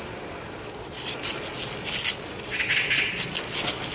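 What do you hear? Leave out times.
Dry fallen leaves crackling and rustling as a small dog pokes through the leaf litter.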